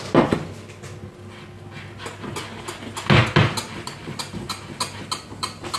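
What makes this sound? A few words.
kitchen sounds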